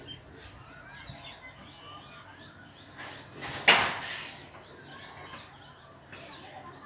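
Birds chirping faintly in the background while a pen scratches curves on paper on a clipboard, with one sharp knock about four seconds in, the loudest sound.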